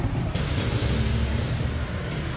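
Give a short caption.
Steady low rumble of passing motor traffic.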